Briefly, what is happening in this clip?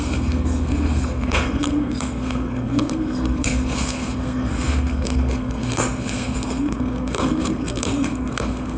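Pressure flaking heat-treated Flint River chert at a notch: a string of sharp, irregularly spaced clicks and snaps as small flakes pop off under the flaking tool.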